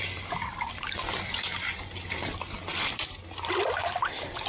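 Water sloshing and trickling as a person wades knee-deep through shallow water among mangrove roots. Scattered sharp snaps and rustles come from twigs and leaves being pushed aside.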